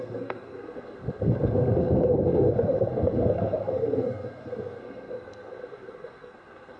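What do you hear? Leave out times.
Underwater recording of a scuba diver's exhaled breath bubbling from the regulator.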